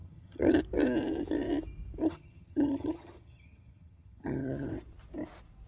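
Young pigs grunting: a run of short and longer low grunts, with a brief pause about three and a half seconds in.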